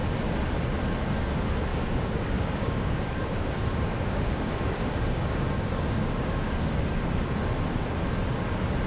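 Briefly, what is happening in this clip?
Water spilling through the open spillway gates of a hydroelectric dam into the river below.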